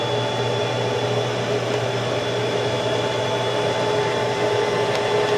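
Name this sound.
appliance motor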